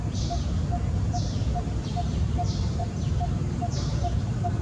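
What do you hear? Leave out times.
Outdoor wildlife ambience.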